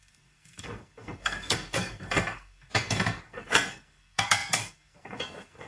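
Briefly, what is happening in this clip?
Irregular clattering and knocking of kitchen things being handled, with a few sharper knocks among it.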